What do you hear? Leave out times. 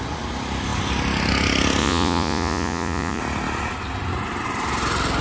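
Street traffic: several motor vehicles pass one after another, their engine rumble swelling and fading.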